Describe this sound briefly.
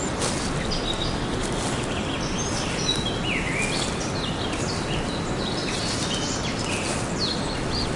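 Forest ambience: several birds chirping and calling at irregular intervals over a steady background noise.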